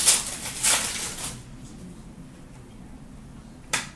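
A hockey card pack's wrapper being torn open and crinkled by hand, in several rustling bursts over the first second and a half. Then a quiet stretch, with one short click near the end.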